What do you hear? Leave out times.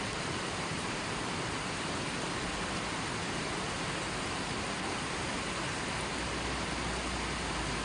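River water rushing steadily over rocks and boulders, an even, unbroken rushing.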